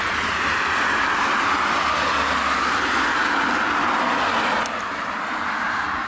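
Farm tractor pulling a loaded hay-bale trailer past, a steady engine and rolling noise that swells as it passes and drops suddenly about four and a half seconds in.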